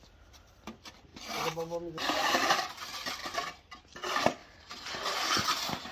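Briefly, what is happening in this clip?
Snow shovels scraping over paving stones in irregular strokes, pushing slushy snow.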